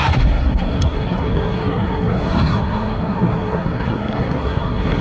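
Wind on the microphone and water moving against a fishing kayak at sea, a steady low rumble with a faint steady hum underneath. A short rustling knock comes just after the start.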